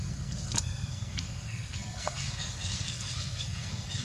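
Steady low rumble with a few sharp clicks, then a run of rapid, high-pitched chirping calls about two seconds in that lasts for over a second.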